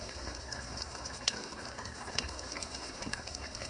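A pot of black-eyed pea curry simmering faintly, with scattered small bubbling pops, the sharpest about one and a half seconds in, over a low steady hum.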